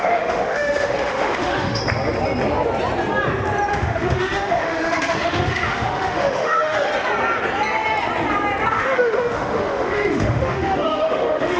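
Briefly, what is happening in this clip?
Basketball bouncing on a hardwood gym floor, with voices of players and spectators echoing through the gymnasium.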